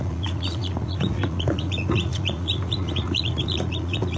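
Newly hatched chicks peeping continuously, many short high cheeps that fall in pitch, several a second, over a steady low hum.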